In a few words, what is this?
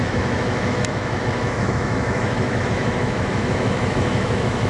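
ferry engine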